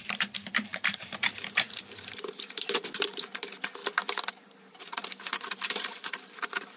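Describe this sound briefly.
Slime being squeezed, poked and stretched by hand: a running series of quick, wet sticky clicks and pops.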